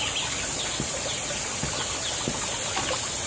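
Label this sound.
chicken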